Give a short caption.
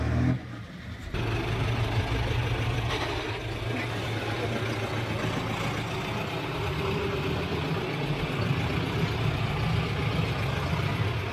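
Heavy truck and tractor engines revving up and down, with several abrupt cuts between shots.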